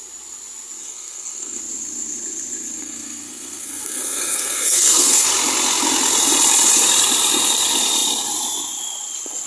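Thai long-tail boat passing close by: its engine, mounted on the stern pivot with a long propeller shaft, and the rush of its wake grow louder over the first five seconds. They are loudest as the boat goes past and fade near the end as it moves away.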